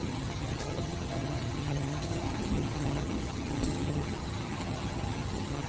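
CC 201 diesel-electric locomotive idling with a steady low rumble. A few faint sharp ticks sound over it.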